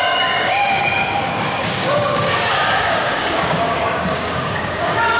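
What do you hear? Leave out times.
Futsal match play on a hardwood sports-hall floor: the ball being kicked and bouncing, with players calling out to each other, all echoing in the large hall.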